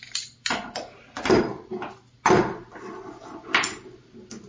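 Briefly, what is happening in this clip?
Screwdriver turning the screw that clamps a new stainless steel wire on a cheese slicer: small metallic clicks and scrapes.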